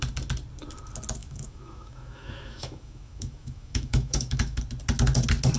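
Typing on a keyboard while working out a quick calculation: scattered key clicks at first, then a fast, dense run of clicks in the last two seconds.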